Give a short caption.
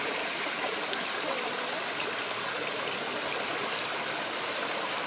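Small mountain stream cascading over rocks, a steady rushing and splashing of water.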